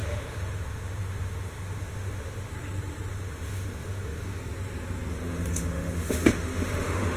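A steady low rumble, with a few light knocks about two-thirds of the way in.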